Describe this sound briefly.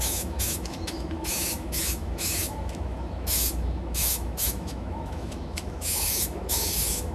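Aerosol spray can of rubber coating paint (Carlas rubber film, a Plasti Dip-type paint) spraying a coat in many short hissing bursts.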